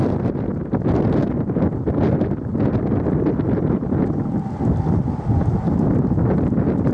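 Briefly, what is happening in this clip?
Strong wind gusting and buffeting the microphone in uneven flurries.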